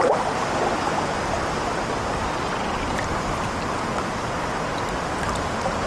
Montargil, Ponte de Sor Municipality, Portugal - pond and fliyng birds
small pond, water rustling, flyby birds and crickets, Foros do Mocho, Montargil, mono, rode NTG3 shotgun, Fostex FR2 LE